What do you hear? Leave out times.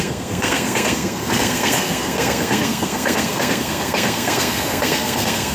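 Train horn of the Bengaluru Uday Express giving a long shrill blast as it approaches.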